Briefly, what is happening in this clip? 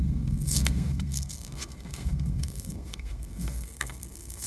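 Old adhesive pad being peeled and picked off a circuit board by fingers: faint, irregular tearing and scratching.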